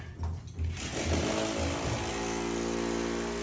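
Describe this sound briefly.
A motor engine running steadily with a noisy rush.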